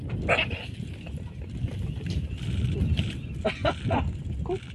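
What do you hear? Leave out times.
Onlookers' voices and a short laugh over a steady low rumble.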